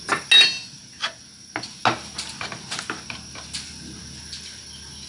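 Kitchen utensils clinking on metal: one sharp, ringing clink about half a second in, then a few lighter knocks and a quick run of small taps as a spoon and chopsticks are handled against a stainless steel bowl and a metal spatula. A steady high whine sits faintly underneath.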